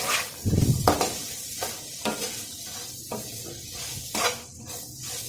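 Wooden spatula scraping and knocking against a non-stick frying pan as chopped green chillies, mango and garlic are stirred while they sizzle in hot oil, mixing in the cumin and salt. There is a steady frying hiss under irregular scrape strokes, and a louder dull knock about half a second in.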